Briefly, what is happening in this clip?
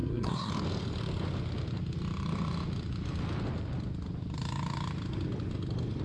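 Yamaha Raptor 700 sport quad's single-cylinder engine running on the trail.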